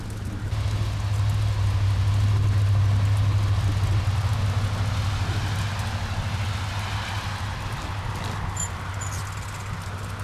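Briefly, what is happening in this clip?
A vehicle passing out of sight.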